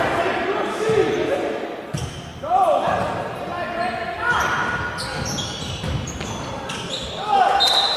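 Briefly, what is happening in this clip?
A basketball being dribbled on a gymnasium's hardwood court during live play, with repeated bounces among players' and coaches' voices calling out across the hall.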